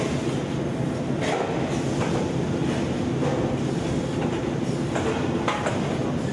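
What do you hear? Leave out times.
Steady running din of a rotor aluminium die-casting machine.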